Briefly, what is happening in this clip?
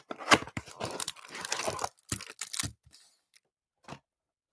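Cardboard hanger boxes of trading cards being torn open by hand and the wrapped card packs pulled out: tearing and crinkling of cardboard and plastic wrap in two long spells with shorter bursts, with a few sharp knocks between.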